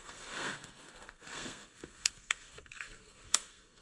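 Rustling and scraping of a person crawling under a car on a concrete floor, with the hand-held camera being moved. A few sharp clicks follow in the second half, the loudest near the end.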